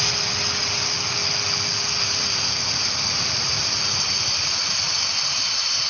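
Drill driver on its fast speed setting boring a 10 mm hole into an oak board: a steady high whine over the noise of the bit cutting, the pitch dipping slightly near the end.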